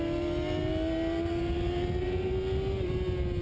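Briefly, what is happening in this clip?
Sport motorcycle engine running hard at high revs at track speed, with heavy wind noise over the onboard camera.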